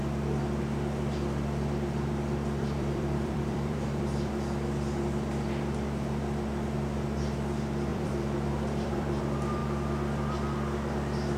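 Steady low hum made of several even tones, unchanging throughout, with a few faint ticks above it.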